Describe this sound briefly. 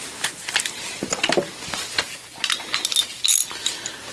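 Light metallic clicks and knocks of hands and hand tools working in a car's engine bay as the power steering belt is taken off.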